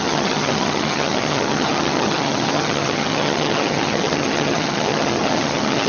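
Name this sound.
stream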